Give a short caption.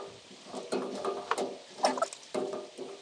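Plastic packaging crackling, clicking and squeaking in a quick irregular run as it is cut and pulled open by hand.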